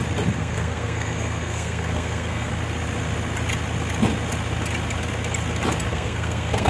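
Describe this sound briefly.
Mitsubishi Canter dump truck's diesel engine idling.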